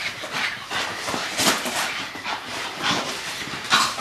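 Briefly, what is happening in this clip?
Staffordshire bull terrier puppy playing rough on a blanket and rug: an irregular run of scuffles and sharp thumps from its paws and body as it leaps and skids about.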